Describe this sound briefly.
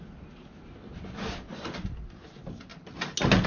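Socket wrench clicking and scraping as a spark plug is loosened and unscrewed from a leaf blower's two-stroke engine.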